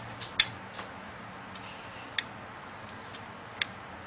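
A few sharp, light clicks, the loudest about half a second in, another about two and a half seconds in and one near the end, over a steady background hiss.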